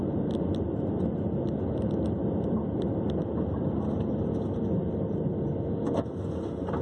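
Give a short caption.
Steady road and engine noise of a vehicle driving, heard from inside the cab.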